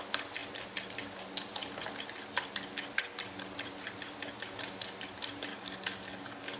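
A plastic fork whisking beaten eggs in a glass bowl, clicking against the glass in quick, regular strokes about three or four a second, over a faint steady low hum.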